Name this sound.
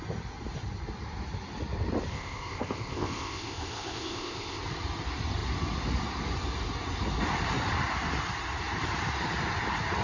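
jet engine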